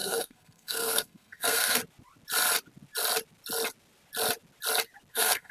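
Single-needle industrial sewing machine stitching in short runs, about ten quick bursts a little more than once a second, as a neck facing is eased around a curved neckline.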